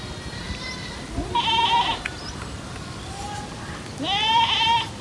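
A goat bleating twice, about two and a half seconds apart, each call short and quavering.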